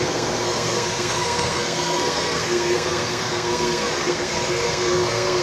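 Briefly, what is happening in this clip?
Steady industrial machinery noise with a few faint wavering hum tones running under it.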